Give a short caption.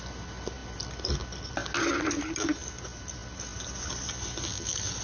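Close-up mukbang eating sounds: a person chewing and eating spicy instant noodles in soup, with a run of wet mouth noises.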